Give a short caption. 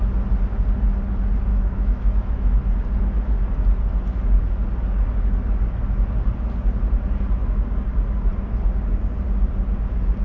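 A steady low rumble with a constant hum running through it, unchanging throughout.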